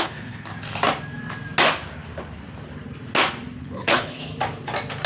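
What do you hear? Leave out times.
A series of sharp knocks at irregular intervals, each ringing briefly.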